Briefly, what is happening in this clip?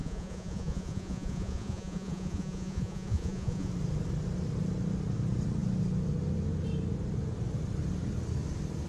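Steady low rumble of a motor vehicle running.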